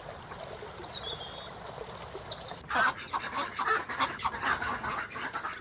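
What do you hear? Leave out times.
Ducks quacking in a long, rapid run of calls, with short high phrases of a small songbird before and after.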